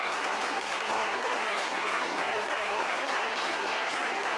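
An audience of about a hundred people applauding, a dense and steady clapping.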